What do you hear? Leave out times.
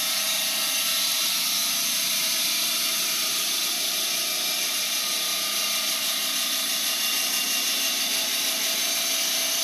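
Stone-cutting bridge saw running with its blade cutting blocks of honeycomb calcite: a steady, loud, high-pitched grinding.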